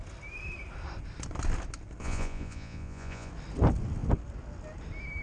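Downhill mountain bike ridden fast over pavement: wind rushing on the microphone along with tyre noise and the rattle of the bike. Several sharp knocks come as it hits bumps, the loudest about three and a half seconds in, and there are two brief high squeaks, one near the start and one near the end.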